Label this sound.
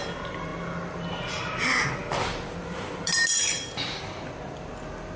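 spoon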